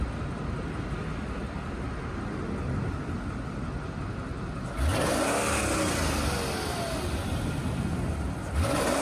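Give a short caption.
2003 Mercedes-Benz SL500's V8 idling with a steady hum while the retractable hardtop closes.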